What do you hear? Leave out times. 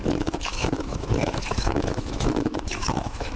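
Close-miked crunching and chewing of mouthfuls of freezer frost, mixed with a metal spoon scraping through the frost in the bowl.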